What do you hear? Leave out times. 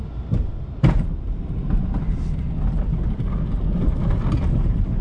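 Ford F-350's 6.7-litre Power Stroke V8 turbodiesel running under load while plowing snow.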